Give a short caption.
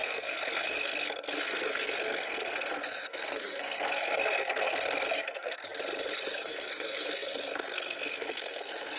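Hand rasp scraping along the edge of a cypress board in quick back-and-forth strokes.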